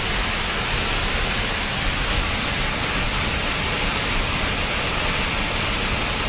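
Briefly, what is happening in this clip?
Water jetting out of a dam's opened sluice valve and crashing into the river below: a loud, steady rush of water.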